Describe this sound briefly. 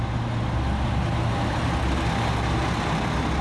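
JR Shikoku 2000-series diesel multiple unit running into the platform.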